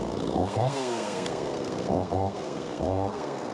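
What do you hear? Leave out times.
Craftsman 36cc two-stroke chainsaw, built by Poulan, revved up and down again and again without cutting, the engine pitch rising and falling with each squeeze of the throttle.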